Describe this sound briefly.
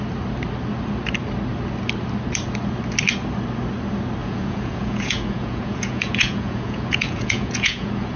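Sharp clicks of a Toughbuilt scraper utility knife's slide and flip-head mechanism being worked back and forth, in irregular clusters of one to three, over a faint steady low hum. The head only sometimes flips between knife and scraper, which the owner suspects may mean his knife is defective.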